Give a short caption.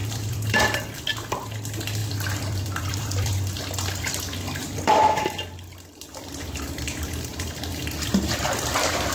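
Running river water with three sharp knocks.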